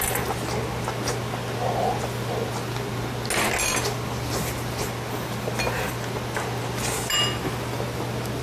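Metal chopsticks and tongs clinking against dishes and the serving pot during a meal. There are a few light clicks at the start, a short clatter about three seconds in, and a sharp ringing clink about six and a half seconds in.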